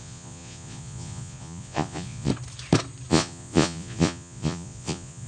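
A run of sharp, even knocks, about two a second, starting a little over one and a half seconds in, over a steady high-pitched whine and a low hum.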